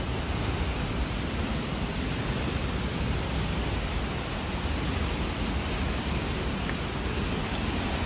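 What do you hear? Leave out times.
Steady, loud rush of the Berglistüber waterfall, a tall falls pouring into its plunge pool.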